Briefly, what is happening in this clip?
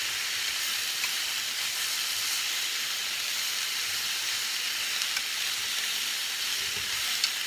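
Sliced vegetables sizzling steadily as they sauté in a hot stainless-steel skillet. A few sharp clicks of the utensil knocking against the pan come through the sizzle while the vegetables are stirred.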